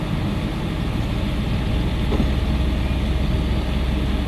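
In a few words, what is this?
machine gun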